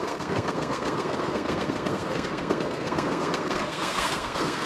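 ATV running as it is ridden across lake ice: a steady engine rumble with a continuous rattle and clatter.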